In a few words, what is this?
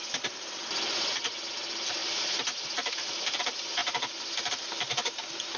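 chisel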